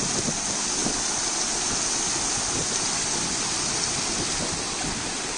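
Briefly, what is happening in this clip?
River rapids rushing over and around rocks: a steady, fairly loud rush of fast-flowing water.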